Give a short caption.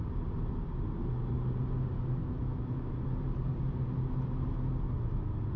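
Steady driving noise from a BMW 220d xDrive Gran Coupe's four-cylinder diesel and its tyres on the road, a constant low rumble.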